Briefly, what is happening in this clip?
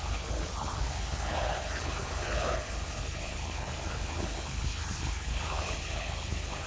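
Water spraying steadily from a hand-held hose nozzle and splashing onto plastic toy trucks, rinsing the mud off them.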